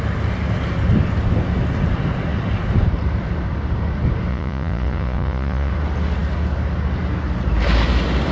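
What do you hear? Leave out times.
Caterpillar diesel of a 2012 inland motor tanker passing close by.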